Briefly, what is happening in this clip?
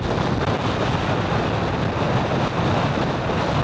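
Steady wind rush on the microphone mixed with road and traffic noise, from a camera on a vehicle moving along a busy road.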